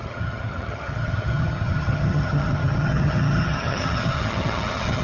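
Loaded iron ore pellet freight train approaching on the rails: a low rumble that grows steadily louder, with a steady high hum above it.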